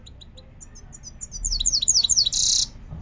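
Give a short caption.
Grey-headed goldfinch singing.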